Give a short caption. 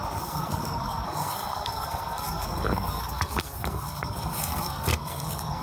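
Handling and rustling noise from walking across grass with a handheld camera, over a steady high tone of insects calling at night.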